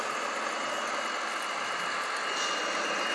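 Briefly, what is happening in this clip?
Radio-controlled scale model Komatsu 65PX bulldozer running steadily.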